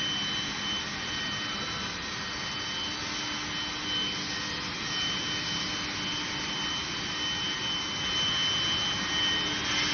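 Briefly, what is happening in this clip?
Stainless steel bar induction heat-treatment line running.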